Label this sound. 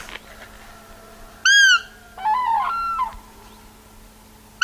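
deer call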